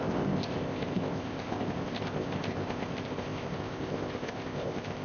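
Heavy rain falling on a minivan's roof and windows, heard from inside the van: a steady patter with scattered sharper drop ticks.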